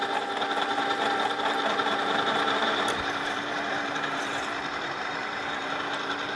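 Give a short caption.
An 18 mm four-flute HSS end mill on a conventional milling machine plunge-cutting into 20 mm ST 41 mild steel under hand feed. It makes a loud, steady cutting noise with several whining tones, over the hum of the running spindle.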